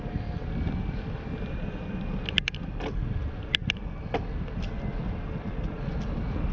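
Wind buffeting the microphone and tyre rumble as a mountain bike rolls downhill on asphalt. A few seconds in come a handful of sharp clicks and rattles from the bike.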